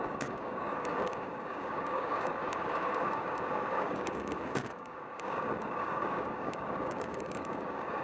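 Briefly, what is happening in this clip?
Wind rushing over a bike-mounted camera and road-bike tyres humming on asphalt at about 26 mph in a racing pack, a steady noise with a constant hum through it. A few sharp clicks stand out.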